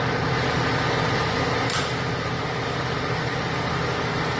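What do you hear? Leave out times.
A 10 HP American Machine Tool Turnmaster PHL 1500 engine lathe running with its chuck spinning: a steady mechanical hum with a whine that drops out and comes back a few times. Several short sharp clicks come over it.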